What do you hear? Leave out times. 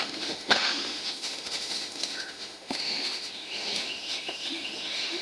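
Scattered knocks and crunching, shuffling steps, with short high-pitched squeaks now and then.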